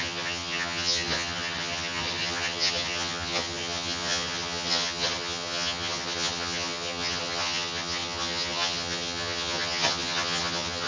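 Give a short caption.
Light rain falling on a dry-stone wall and leaves.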